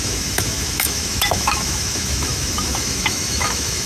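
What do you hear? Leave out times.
Hatchet chopping kindling on a wooden log round.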